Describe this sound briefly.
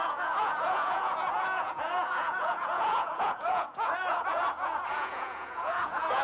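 A group of men laughing loudly together, many voices overlapping in gloating laughter.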